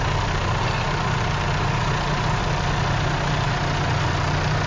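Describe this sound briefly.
Semi truck's diesel engine idling, loud and steady, left running before shutdown after a long, heavily loaded mountain climb.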